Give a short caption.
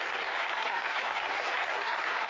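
Large concert-hall audience applauding steadily.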